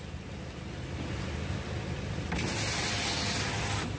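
Car's driver-door power window motor running as the glass is lowered. About two and a half seconds in there is a click, and after it the sound gets louder.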